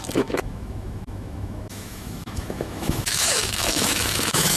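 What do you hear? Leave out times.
Close-up handling sounds of face care and food in a series of short bursts: crackles, crunches and scrapes.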